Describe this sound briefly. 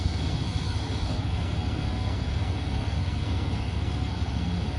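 Truck engine idling steadily with a low, even sound.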